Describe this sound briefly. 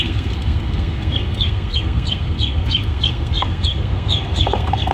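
Ducklings peeping: quick runs of short, high cheeps, with a steady low rumble underneath.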